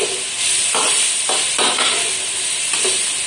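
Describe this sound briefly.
Diced meat sizzling in a wok while a slotted spatula stirs it, with frequent irregular clacks and scrapes of the spatula against the pan.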